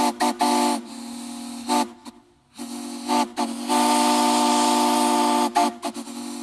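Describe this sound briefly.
Steam whistle blown by a pull cord, sounding a chord of several low notes over a hiss of steam. It gives a string of blasts, three long ones and several short toots, and drops to a softer, partly open sound between them.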